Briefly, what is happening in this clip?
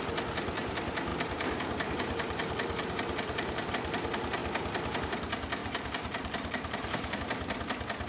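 Heavy-duty long-arm zigzag sail-making sewing machine (9366HM) sewing steadily, its needle strokes in a fast, even rhythm.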